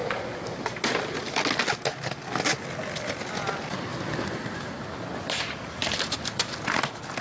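Skateboard rolling on asphalt, with a series of sharp clacks as the board strikes the pavement and a low brick ledge. The clacks cluster around one and a half seconds in and again over the last few seconds.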